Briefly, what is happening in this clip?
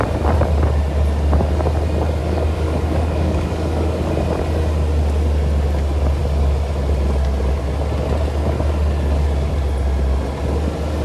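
ATV engine running steadily under way on a dirt trail: a loud, constant low rumble with its engine pitch drifting slowly up and down.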